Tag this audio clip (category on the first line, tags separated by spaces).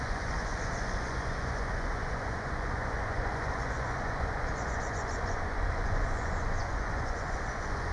Soundscapes > Nature
soundscape nature field-recording phenological-recording